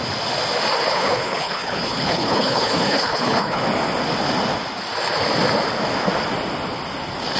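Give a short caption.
Sea waves washing in on a pebble beach.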